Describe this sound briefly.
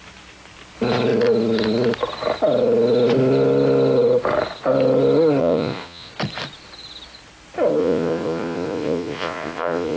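A dog growling in four long spells, with short knocks and scuffles between them.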